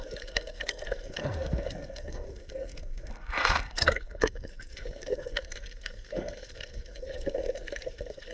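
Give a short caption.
Muffled underwater sound from a submerged camera.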